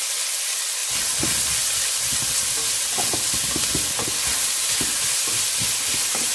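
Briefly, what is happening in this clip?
Chopped red onions sizzling in hot oil in a pan. A wooden spatula clicks several times against the bowl and pan as the onions are scraped in.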